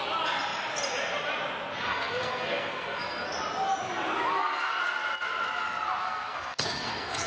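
Live gym sound of a basketball game: the ball bouncing on the hardwood court under players' and spectators' voices, echoing in a large gym. The sound cuts out for an instant about six and a half seconds in.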